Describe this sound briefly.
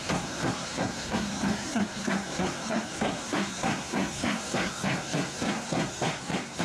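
BR Standard Class 7 'Britannia' Pacific steam locomotive 70013 pulling away with its two-cylinder exhaust beating in an even chuff over a steady hiss of steam.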